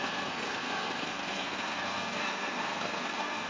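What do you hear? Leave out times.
Small flat-die animal feed pellet mill driven by an electric motor, running steadily under load while pressing feed into pellets. It gives a steady whine over a dense, rough mechanical noise, with no change in speed.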